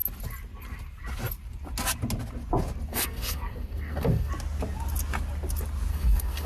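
Small clicks and rustles of a puppy's harness buckles and padded dog coat being handled and fastened, over a low steady rumble, with dogs calling now and then in the background.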